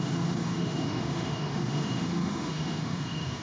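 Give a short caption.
A steady low motor hum, like an engine running nearby, with a faint high tone pulsing on and off above it.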